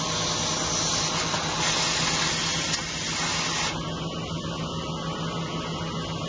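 Montex automatic sewing unit running: industrial overlock sewing heads and belt conveyors give a steady mechanical drone with a constant hum and a hiss, a single click about two and a half seconds in.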